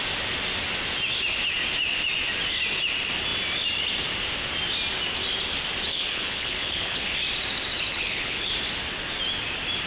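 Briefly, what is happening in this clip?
Forest ambience.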